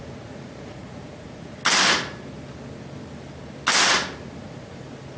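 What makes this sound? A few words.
air rifle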